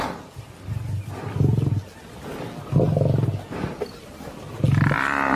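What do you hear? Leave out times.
African buffalo bellowing in distress while lions pull it down.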